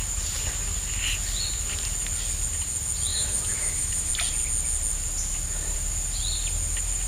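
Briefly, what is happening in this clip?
Insects trilling steadily at a high pitch over a low steady rumble, with a few short faint chirps scattered through.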